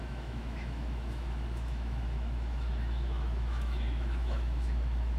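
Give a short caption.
JR West 223 series electric train running on the line: a steady low rumble of wheels on rail with a few sharp clicks from the track.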